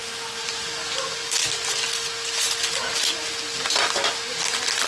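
Brown paper wrapping being slit with a knife and torn open, a series of crinkling rips starting about one and a half seconds in, with a faint steady hum underneath.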